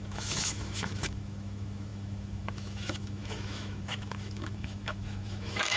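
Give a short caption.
Paper instruction leaflet from a Kinder Surprise toy rustling and crinkling in the hands in a run of crackly bursts.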